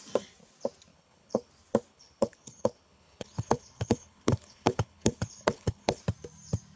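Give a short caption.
Knife blade chopping wood.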